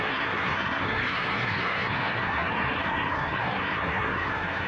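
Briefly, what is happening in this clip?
Steady road-traffic noise from cars and buses on a bridge roadway.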